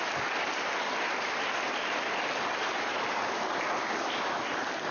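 Audience applauding, a dense, steady clatter of many hands clapping that eases slightly near the end.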